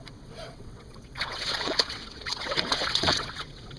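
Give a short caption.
A hooked bass thrashing at the water's surface beside a kayak as it is reeled in.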